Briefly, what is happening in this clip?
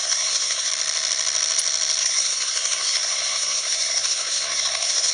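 Film projector running steadily, its motor and film-advance mechanism making a constant mechanical whirr and clatter.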